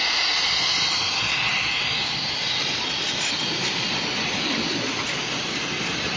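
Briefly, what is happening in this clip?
OO gauge model diesel train with DCC sound running steadily past: diesel engine sound from the model's sound decoder, together with the running noise of a long rake of model hopper wagons on the track.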